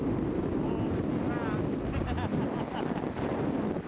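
Wind buffeting the microphone during a descent under a parachute canopy, a loud steady rumble. Faint voices break through now and then.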